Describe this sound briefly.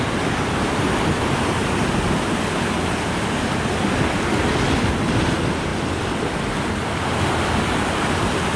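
Open-sea surf breaking on rocks.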